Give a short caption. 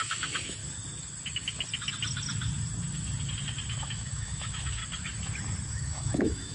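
Insects chirping outdoors.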